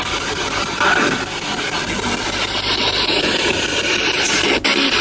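Spirit box sweeping through radio stations: a steady hiss of static with a brief snatch of broken sound about a second in, and a sharp click just before the end.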